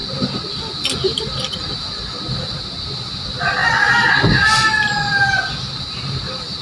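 A rooster crowing once: a single call of about two seconds in the middle, falling slightly at its end, over a steady faint high-pitched hum.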